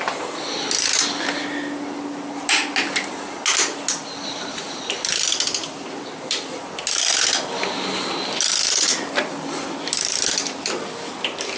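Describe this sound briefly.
Ratchet head of a torque wrench clicking in short, irregular bursts of strokes as rocker arm bolts on a 6.7 Cummins cylinder head are run down and tightened.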